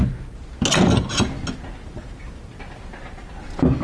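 Carving chisels and a pine board handled on a wooden workbench: a cluster of sharp clicks and knocks about a second in, then two sharp knocks near the end as the board is put to the bench.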